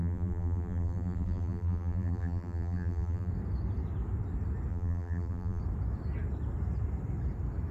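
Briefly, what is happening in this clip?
Steady low outdoor rumble with a faint held hum, and birds chirping faintly now and then.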